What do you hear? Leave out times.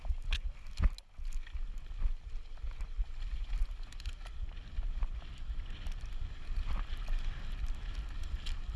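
Wind buffeting the microphone of a camera mounted on a fast-moving e-bike, with frequent clicks and rattles from the bike jolting over a forest dirt trail.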